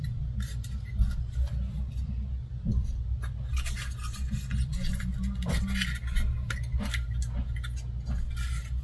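Scattered light clicks and scratching of small parts being worked by hand at a workbench, over a steady low hum.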